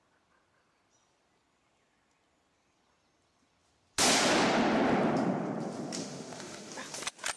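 A single gunshot close to the microphone about three and a half seconds in, very loud and sudden, fading out over a couple of seconds. A few sharp clicks and knocks follow.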